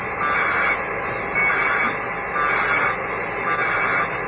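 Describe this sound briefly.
Amateur radio transceiver's audio.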